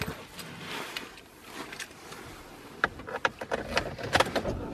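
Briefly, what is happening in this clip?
Keys jangling and scattered clicks and knocks from handling things inside a car.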